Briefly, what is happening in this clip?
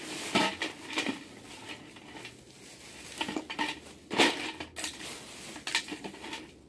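Parts of a computer keyboard being handled and pried apart by hand: irregular clicks, clinks and clatter of small hard pieces.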